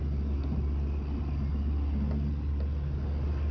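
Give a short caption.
Suzuki outboard motor running steadily as the boat moves, a continuous low drone with water rushing along the hull and through the wake.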